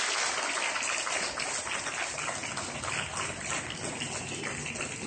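Audience applause dying away: dense clapping at first that thins out within about half a second into scattered claps.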